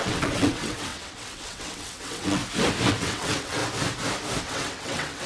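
A cloth being rubbed back and forth over a leather sofa cushion, a steady run of short wiping strokes.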